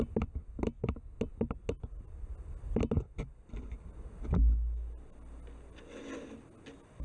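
Small plastic model-kit parts being handled and pressed into place by hand: a quick run of sharp little clicks and taps, then a dull thump about four and a half seconds in, followed by faint rubbing.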